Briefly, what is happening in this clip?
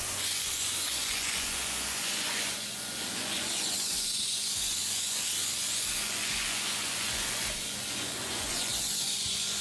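Carpet-cleaning extraction wand hissing as it sprays and sucks water back out of the carpet, in several louder surges as it is pushed and pulled across, over a steady machine hum.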